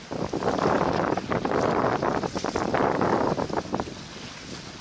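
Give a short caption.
Strong wind buffeting the microphone over choppy water.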